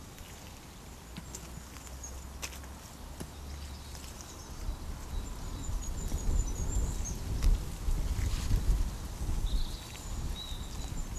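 Wind buffeting the microphone, a low rumble that grows gustier and louder from about halfway in. Small birds chirp faintly in the background, and there are a couple of light knocks.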